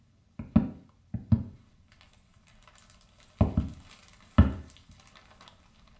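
Heavy footsteps on a wooden floor, several steps in pairs, with a thin white sheet rustling and crinkling as it is shaken out and laid down over a body.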